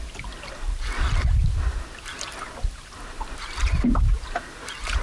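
Gusting wind on the microphone and water lapping at the hull of a small outrigger boat drifting at sea, in irregular low rumbles.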